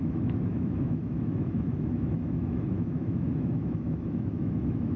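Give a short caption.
Steady low roar of a Boeing 747's engines and rushing air, heard inside the passenger cabin during the climb after take-off.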